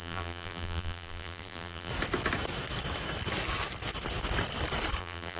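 Egg and bread omelette sizzling in a frying pan on a portable gas stove, a light crackle full of small ticks, with soft scrapes of a wooden spatula folding it in the pan.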